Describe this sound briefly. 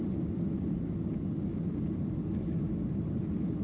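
Boeing 737-800 cabin noise: a loud, steady, low rush from the CFM56-7B engines and airflow, unchanging throughout.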